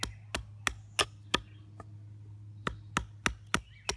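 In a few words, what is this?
hatchet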